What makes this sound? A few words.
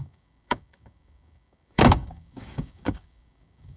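plastic trim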